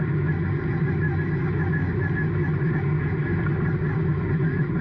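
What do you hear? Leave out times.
Stock race car engine running hard at racing speed, heard from inside the car's cockpit, steady and loud, its note rising and falling a little through the corners.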